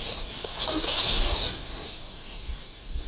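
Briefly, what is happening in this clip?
Brown bears wading in a shallow muddy pool.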